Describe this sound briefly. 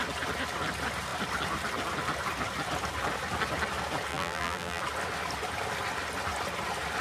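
Steady trickling water, with a flock of domestic ducks and their faint calls mixed in.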